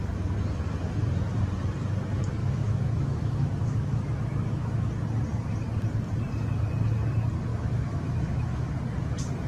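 Steady low drone of a distant engine, with a few faint, short high chirps over it.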